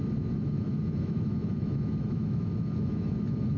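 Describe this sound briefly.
ATR 42-600 turboprop engines and propellers heard from inside the cabin on final approach: a steady low drone with a thin high whine running through it.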